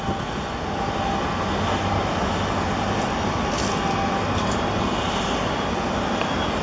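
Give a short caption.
Steady mechanical drone of a 14,500 TEU container ship's engines and machinery as it passes close by, a low rumble with a few faint steady whining tones above it.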